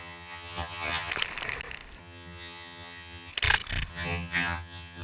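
Water sloshing and splashing against a helmet-mounted GoPro's housing while a bodyboarder paddles, with a few loud splashes hitting the camera about three and a half seconds in.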